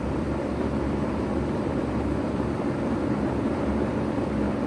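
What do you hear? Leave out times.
2002 Bard 3-ton wall-hung heat pump running steadily in cooling mode: compressor hum and condenser fan air rush.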